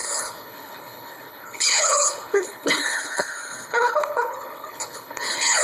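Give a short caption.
French Bulldog whining for food, a string of high-pitched whines, several sliding down in pitch.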